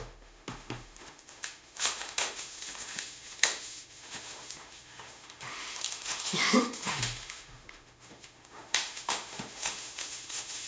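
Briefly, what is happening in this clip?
Sealed trading-card hobby boxes being handled and set down on a table.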